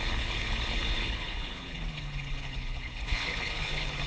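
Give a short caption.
Ultralight aircraft engine running during a taxi on grass.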